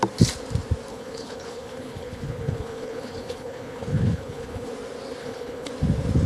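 Honeybees from an open hive buzzing in a steady, even hum, with a sharp click and a few low knocks and bumps as the wooden frames are pried apart and moved.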